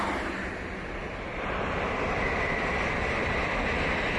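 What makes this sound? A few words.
bullet train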